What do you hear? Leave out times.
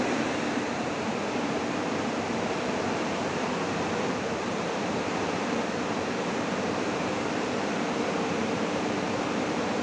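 Large axial fans of a corn dryer running: a steady rush of moving air with a low, even hum underneath.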